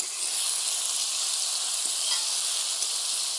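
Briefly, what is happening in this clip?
Natural seasoning frying in hot oil in a pot: a steady sizzle, with the clicks and knocks of a utensil stirring it against the pot now and then.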